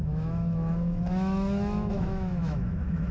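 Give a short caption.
Fiat Seicento's 900 cc four-cylinder engine heard from inside the cabin, revving hard through a slalom run. The pitch keeps climbing and falling as the driver accelerates, lifts and brakes between cones, with several deeper drops and fresh climbs.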